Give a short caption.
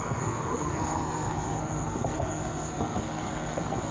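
A steady, high, unbroken trilling of crickets and other night insects.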